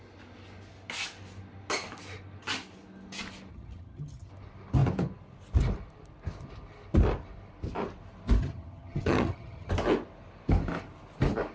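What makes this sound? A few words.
footsteps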